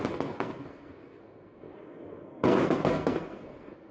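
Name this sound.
fireworks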